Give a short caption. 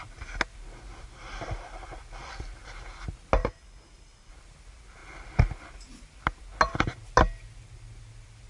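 Handling noise on a camera rig, picked up by an action camera's built-in microphone: irregular sharp clicks and knocks, some in quick clusters, over a faint low hum.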